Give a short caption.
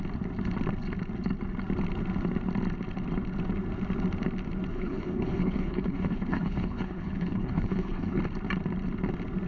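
Steady rumble of a mountain bike riding along a dirt trail, picked up by a bike-mounted GoPro: tyre noise and wind on the microphone, with small knocks and rattles here and there.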